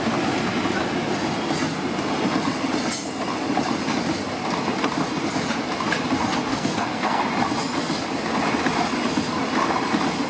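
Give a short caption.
Freight train of container flat wagons hauled by a JR Freight EF210 electric locomotive rolling past at close range.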